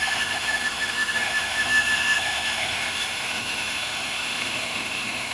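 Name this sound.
bandsaw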